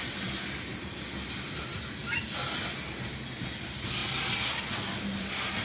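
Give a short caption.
Loaded coal hopper cars rolling past at slow speed: a steady rumble of steel wheels on the rails, with frequent clicks and knocks from the wheels and couplers. Over it runs a high wheel squeal that swells and fades, from a train slowing to a stop.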